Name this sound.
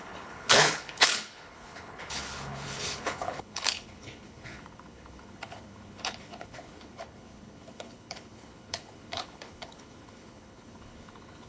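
electric drill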